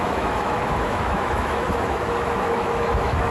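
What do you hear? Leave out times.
Honeybees buzzing around an open hive over a steady low rumble.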